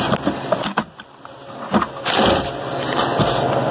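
Handling noises in a Dodge Grand Caravan's interior as a Stow 'n Go floor bin is opened: a few sharp clicks and knocks, then a brief scraping rustle about two and a half seconds in.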